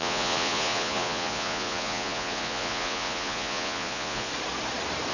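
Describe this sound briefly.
Steady rushing of wind and sea, heard from the open deck of a cruise ship under way.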